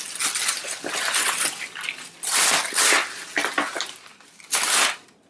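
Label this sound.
plastic bag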